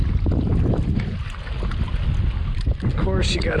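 Wind buffeting the microphone in a low, uneven rumble, with a few faint knocks in the first three seconds. A voice comes in near the end.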